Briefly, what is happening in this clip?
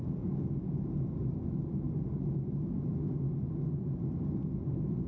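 Steady cabin noise of a Boeing 737-800 in flight, heard inside the cabin: the even, low rush of its CFM56 engines and the airflow over the fuselage, unchanging throughout.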